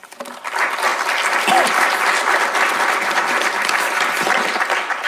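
An audience clapping, the applause building up about half a second in, holding steady, and fading out near the end.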